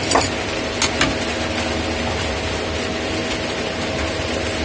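One sharp knock, then two quick clicks about a second in, from tools being handled against the laptop's plastic underside. After that only a steady low background hum.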